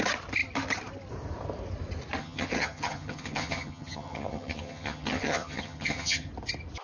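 Skateboard on concrete: the wheels rolling with a low steady rumble, broken by a series of sharp clacks as the board is popped and slaps down on the ground. The rumble cuts off suddenly near the end.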